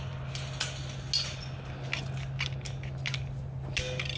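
Cable-tie tensioning tool working a plastic zip tie tight: a series of sharp clicks about every half second, with one louder snap near the end.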